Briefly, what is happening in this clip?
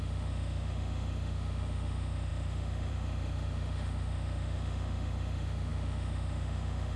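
Lull telehandler's diesel engine idling steadily.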